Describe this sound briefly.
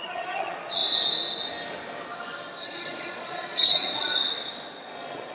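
Several short, steady, high whistle blasts from referees' whistles ring out in a large hall over a background of crowd chatter.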